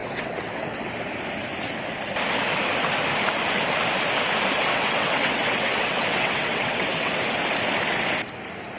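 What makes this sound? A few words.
flowing water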